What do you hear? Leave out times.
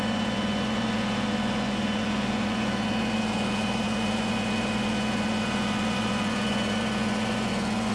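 An engine running steadily at an unchanging speed, a constant low hum that neither rises nor falls.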